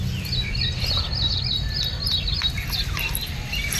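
Small birds chirping repeatedly in short, high calls over a steady low rumble.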